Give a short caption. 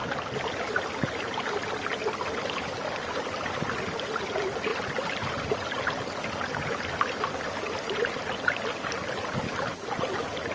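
Water flowing and splashing over a waterfall: a steady rushing babble made of many small splashes, even in level throughout.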